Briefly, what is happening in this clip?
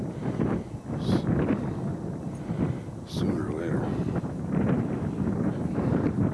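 Hunting dog baying while trailing a rabbit, its voice rising and falling irregularly, mixed with wind buffeting the microphone.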